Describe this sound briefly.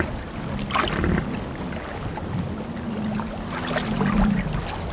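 American bison giving irregular low grunting calls, with water sloshing as they wade through a shallow pond.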